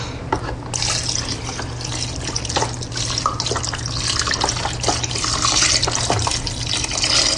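Chicken broth pouring in a steady stream from a carton into a slow cooker, splashing onto the diced tomatoes and corn. The pour starts about a second in.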